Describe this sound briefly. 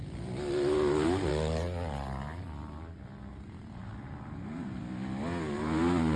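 Dirt bike engines revving up and down as motocross bikes ride past on the track.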